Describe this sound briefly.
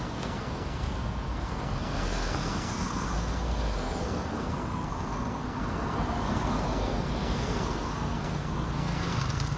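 Street traffic: the steady hum of motor vehicles running past, with a continuous low engine drone and road noise.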